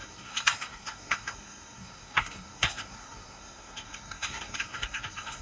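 Typing on a computer keyboard: irregular keystrokes in short runs with pauses between.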